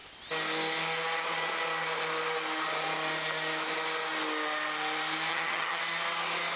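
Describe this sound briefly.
Handheld electric power sander running steadily on a wooden board, a constant motor hum over the hiss of the sanding.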